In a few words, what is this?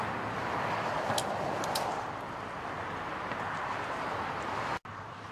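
traffic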